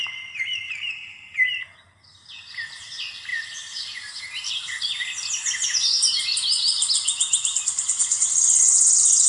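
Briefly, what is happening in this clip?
Many small birds chirping and twittering in the trees, with stretches of dense, high-pitched trilling.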